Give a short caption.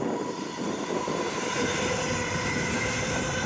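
A Class 146 electric locomotive hauling double-deck coaches passes at speed.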